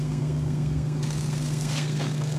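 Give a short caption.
Blueberry pancake batter sizzling on a hot, lightly oiled griddle while the pancakes are being flipped, over a steady low hum.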